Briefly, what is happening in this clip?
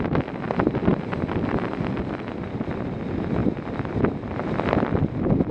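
Wind buffeting the microphone of a camera riding on a moving road bike, a steady rushing noise broken by frequent small knocks and rattles as the bike runs over the road surface.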